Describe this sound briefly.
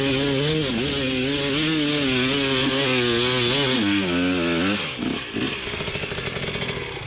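Dirt bike engine revving hard.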